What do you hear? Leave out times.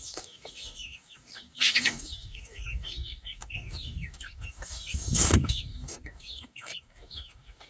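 A brood of young chicks peeping in a dense, continuous chorus, with wings flapping as they scramble in the brooder.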